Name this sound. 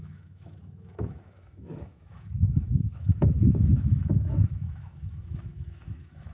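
cricket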